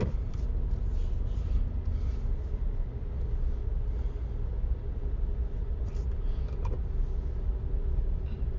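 Chevrolet Silverado Trail Boss pickup rolling slowly along a dirt forest trail: a steady low rumble of engine and tyres, with a few light knocks near the start and about seven seconds in.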